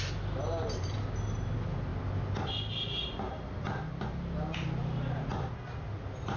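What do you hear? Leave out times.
Heavy butcher's knife chopping beef on a round wooden chopping block.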